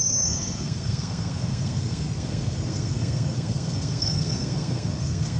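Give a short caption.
A steady low rumble with a few thin high whistles.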